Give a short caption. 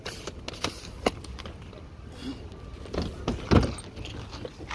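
Luggage handling at a car trunk: a soft-sided suitcase being grabbed and moved, giving a string of irregular knocks, clicks and rustles with a few heavier thumps.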